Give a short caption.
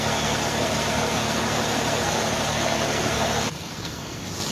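Wood-Mizer LT50 Wide sawmill's diesel engine idling steadily, run under its cover to thaw a frozen lube system.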